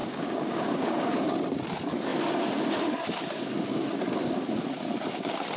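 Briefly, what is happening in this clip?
Snowboard sliding down a snow-covered run: the scraping hiss of the board on snow, mixed with wind on the microphone, grows steadily louder as speed builds.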